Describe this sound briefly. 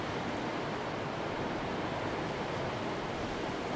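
Ocean surf.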